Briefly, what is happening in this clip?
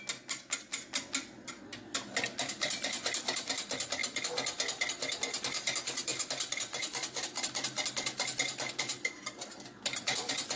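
Metal wire whisk beating eggs by hand in a glass bowl: rapid, rhythmic clicking of the wires against the glass, stopping briefly a few times.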